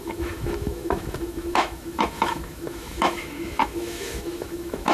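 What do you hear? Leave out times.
Small screwdriver clicking and scraping against the hard plastic base of a model car's display case, about seven sharp, irregular clicks, over a faint steady hum. The screwdriver is the wrong size and won't seat in the screws.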